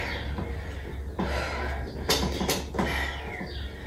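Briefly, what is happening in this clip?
A woman breathing hard with exertion while doing repeated split squats.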